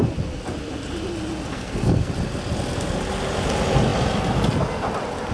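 Wind rumbling on the microphone over a vehicle engine running at a distance.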